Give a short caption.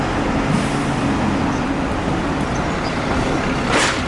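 Road traffic with buses running and moving off, their engine hum rising and falling.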